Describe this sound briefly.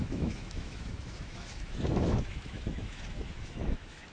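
Wind buffeting an action camera's microphone as a loud, uneven low rumble, mixed with the wash of small waves on a rocky shore.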